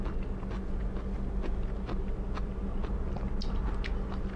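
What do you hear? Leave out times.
Close-miked wet chewing and mouth clicks from a person eating a spoonful of soup.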